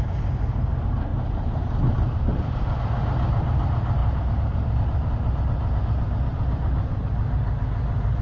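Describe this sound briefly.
Diesel engine of a Tadano TG500M truck crane running steadily as the crane drives slowly across gravel.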